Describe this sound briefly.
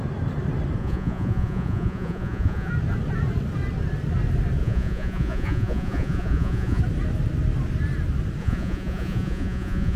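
Busy city street ambience: a steady low rumble of road traffic, with voices of passersby.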